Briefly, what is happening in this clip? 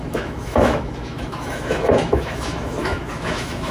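Wire whisk beating a wet egg, milk and spice mixture in a small bowl, with a soft stirring rustle and four sharp clacks as the whisk strikes the bowl's side.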